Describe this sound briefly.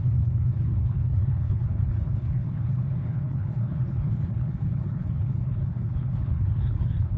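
Steady low rumble of outdoor background noise picked up by the nest camera's microphone.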